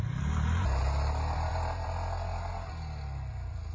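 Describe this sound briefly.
Yamaha R15M's 155 cc single-cylinder engine revved hard for a burnout with traction control switched off, the rear tyre spinning on loose dirt.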